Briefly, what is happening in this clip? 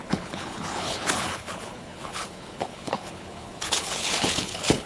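Hands handling a paperboard phone box on a cardboard sheet: the box rustles and scrapes against the card in three short spells, with a few light taps and knocks.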